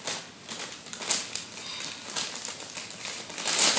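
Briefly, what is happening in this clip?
Paper crinkling and rustling in irregular bursts as a kitten paws, bites and rolls about in a sheet of wrapping paper, with a few sharper crackles along the way.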